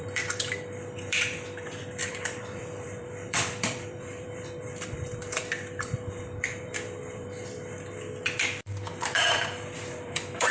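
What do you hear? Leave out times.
Eggs being cracked into a glass bowl: scattered, irregular sharp taps and clicks of shell on glass and counter.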